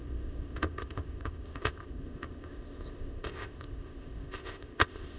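Round plastic dashboard air vent of a 2017 Dacia Duster being turned and adjusted by hand, giving a string of light plastic clicks and ticks, two sharper clicks near the end, over a low hall rumble. A louder wash of background noise cuts in just before the end.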